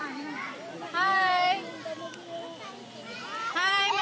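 A toddler's high-pitched calls: one short call about a second in and another starting near the end, over the mixed chatter of people around.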